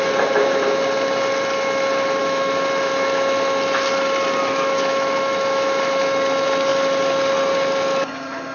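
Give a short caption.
Steady hum of ship and crane machinery at an even pitch.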